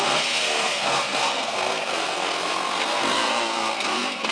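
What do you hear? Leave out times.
Trials motorcycle engines revving up and down in short bursts, the pitch rising and falling over and over as the bikes pick their way over rocks.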